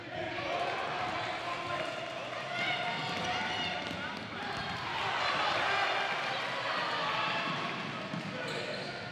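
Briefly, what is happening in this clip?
Youth basketball game on a hardwood gym court: the ball bouncing and sneakers squeaking among spectators' voices, with a hall echo.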